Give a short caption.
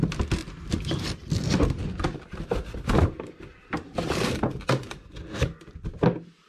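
Packaging and parts being handled on a workbench.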